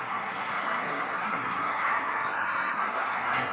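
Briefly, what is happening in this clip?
Steady rushing roar of road traffic passing.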